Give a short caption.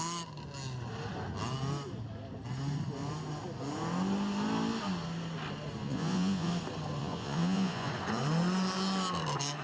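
FSO Polonez Caro rally car's engine revving hard and falling back again and again, over and over in quick succession, as it is driven flat out between bends with gear changes and lifts off the throttle.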